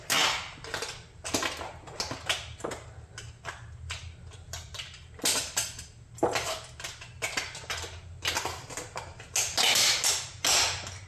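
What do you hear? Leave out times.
High-heeled shoes stamping on and crushing a red plastic model Chrysler 300B: a string of separate cracks, snaps and clinks of breaking plastic, with heels knocking on a concrete floor.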